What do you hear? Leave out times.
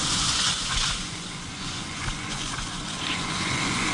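Skis hissing and scraping over packed snow during a fast descent, the hiss swelling in surges as the skier turns. Low rumbles of wind buffeting the microphone come and go underneath.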